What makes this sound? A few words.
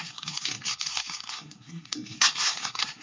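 card wrapper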